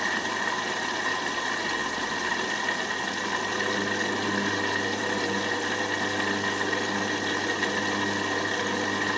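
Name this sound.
washing machine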